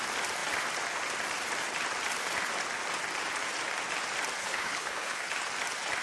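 Audience applauding steadily, a big round of applause.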